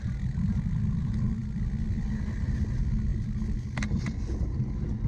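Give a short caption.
Cyclocross bike being ridden over rough ground: a steady low rumble of tyres and wind on the microphone.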